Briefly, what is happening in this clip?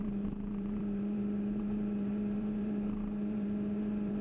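Kawasaki Ninja ZX-6R 636's inline-four engine on the move, with wind rush.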